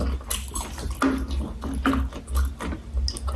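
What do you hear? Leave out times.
Close-miked mouth sounds of a person chewing boiled cow penis.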